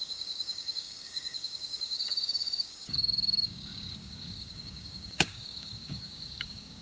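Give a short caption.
Night insects trilling in a steady, high, fast-pulsing chorus.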